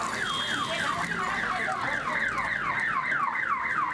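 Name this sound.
chirping alarm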